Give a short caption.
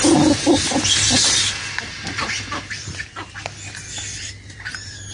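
Vervet monkeys feeding close by.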